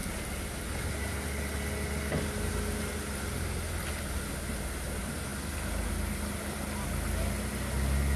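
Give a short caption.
Jeep Wrangler engine idling and taking short bursts of throttle as it crawls over rock ledges.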